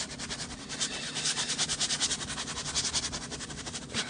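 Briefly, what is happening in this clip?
Horsehair brush scrubbing a leather car seat in rapid back-and-forth strokes, working leather cleaner into a heavily soiled, oily spot.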